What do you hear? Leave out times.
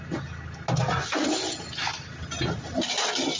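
Scrap metal being unloaded from a van and thrown onto a scrap pile: repeated irregular clanks, clatters and crashes of metal hitting metal, over a steady low engine hum.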